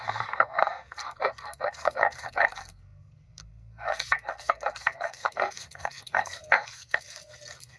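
Stone roller (nora) grinding on a stone slab (shil): quick back-and-forth strokes, about four a second, crushing fried taro flowers and whole dried red chillies into a paste. The grinding stops briefly about three seconds in, then carries on.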